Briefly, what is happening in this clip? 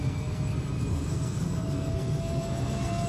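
A two-bladed light helicopter running on the ground with its rotor turning: a loud, steady drone with whining tones that climb slowly in pitch as it winds up for takeoff.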